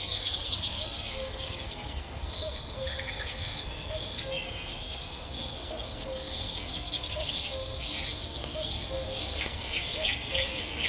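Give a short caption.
Forest ambience of many birds chirping and trilling together in a dense, overlapping chorus, over a steady low rumble.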